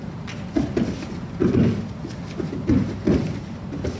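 A handful of dull thumps from two wrestlers' bare feet and bodies on foam mats as they close in and grip up; the loudest come just under two seconds in and again a little past three seconds.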